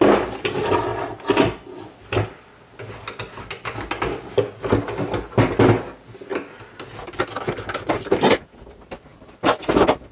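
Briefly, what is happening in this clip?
Bar clamps and screw clamps being fitted and tightened down on a glue-up between wooden cauls: scattered clacks and knocks of metal clamp parts and wood.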